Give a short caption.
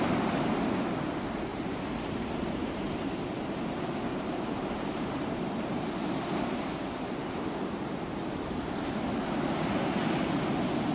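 Open sea washing against and into a ship's open hull opening, the noise swelling and ebbing in slow surges, with wind buffeting the microphone.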